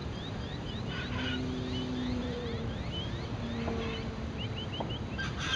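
Birds calling outdoors: a run of short, rising chirps about three a second, with a louder call about half a second in and another near the end. Under them, a faint low drone shifts up and down in pitch, the distant electric model plane's motor changing throttle.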